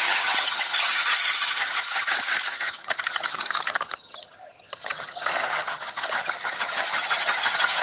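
Green coffee beans pouring from a plastic zip bag into a stainless steel flour sifter: a dense clatter of small hard beans striking the metal and each other, with the bag crinkling. The pour stops for about a second near the middle, then starts again.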